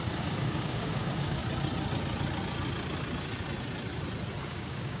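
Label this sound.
vehicle engine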